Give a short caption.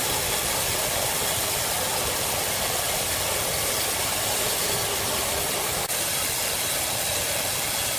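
Large horizontal band sawmill running and sawing lengthwise through a big hardwood log: a steady hissing rasp of the blade in the wood over the hum of the machine.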